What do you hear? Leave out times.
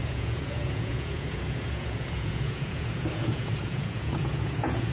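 Potato cubes frying in a pan and being stirred with a spatula over a steady low sizzle. The spatula knocks and scrapes sharply against the pan several times.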